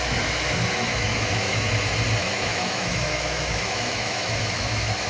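Qidi X-Plus 3 3D printer running a print: its cooling fans blow steadily at full speed, with a low motor hum that rises and falls about once a second as the print head moves around the part.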